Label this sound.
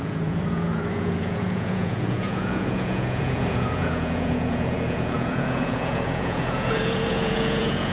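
traffic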